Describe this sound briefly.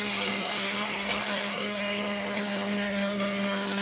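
A Ford Super Duty pickup's engine running flat out at steady high revs as the truck drags a weight sled down the pull track. The note holds one pitch with slight wavers.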